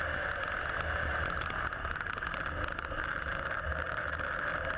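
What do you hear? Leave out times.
IMCA Modified dirt-track race car's V8 engine running hard at racing speed, heard from inside the cockpit as a loud, steady drone with little change in pitch.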